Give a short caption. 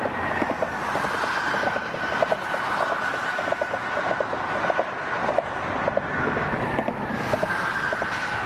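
Heavy interstate highway traffic crossing an overpass: steady tyre and engine noise with a thin whine, and repeated clacks and vibration from the bridge.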